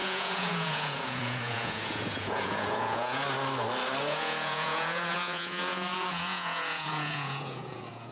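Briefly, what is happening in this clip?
Peugeot 205 rally car's four-cylinder engine revving hard and easing off again and again as it is driven through a cone slalom.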